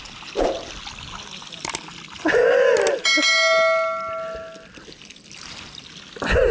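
A sharp metallic strike that rings with several clear tones and dies away over about a second and a half, among water splashing and dribbling as a fishing lift net is worked in the river.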